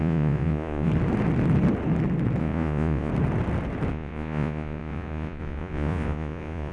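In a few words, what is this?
wind noise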